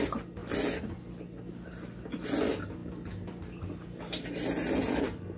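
People slurping spicy cold naengmyeon noodles in a series of noisy slurps, two short ones near the start, a sharp one about two and a half seconds in, and a longer one of about a second around four to five seconds in.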